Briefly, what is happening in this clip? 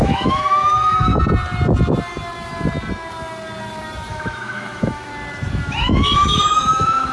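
Several emergency-vehicle sirens sound together from a procession that includes fire trucks.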